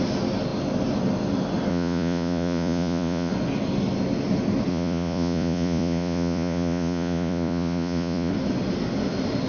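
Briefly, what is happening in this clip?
Turbine helicopter idling on the ground with its rotor turning: a steady engine sound with a thin high whine running through it.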